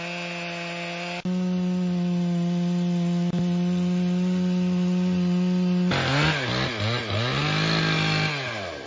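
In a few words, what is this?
chainsaw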